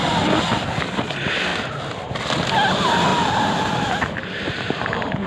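Breath blown in long puffs onto a smouldering campfire of twigs and paper to make it catch, with a brief pause around two seconds in and a longer one near the end, and small crackles from the fire.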